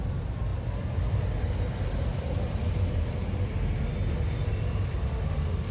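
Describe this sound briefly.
Classic Alfa Romeo coupés' twin-cam four-cylinder engines running at low revs as the cars roll slowly past over cobblestones, a steady low engine sound.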